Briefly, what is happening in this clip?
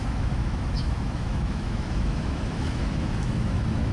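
Steady low rumble of wind on the microphone and vehicle traffic.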